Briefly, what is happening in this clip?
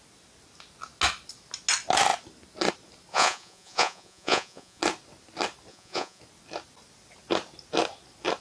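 A slab of Peschanka chalk being bitten and chewed close to the microphone.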